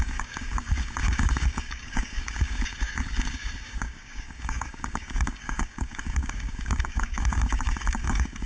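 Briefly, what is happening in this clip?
Cyclocross bike ridden fast over bumpy grass: a constant, irregular clatter of sharp knocks and rattles as the bike and its mounted camera are jolted, over a low rumble.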